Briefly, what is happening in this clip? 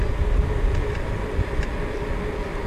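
Wind buffeting on a chest-mounted action camera's microphone while cycling, with road and tyre rumble.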